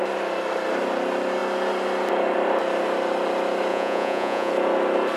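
CFMoto ATV engine running steadily as the ATV rides along, an even drone with several held tones.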